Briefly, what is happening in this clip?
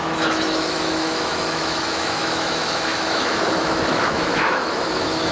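A ferry's engine running steadily with a constant hum, and a few short metallic knocks.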